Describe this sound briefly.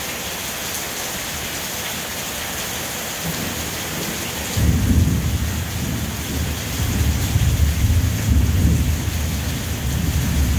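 Steady rain falling.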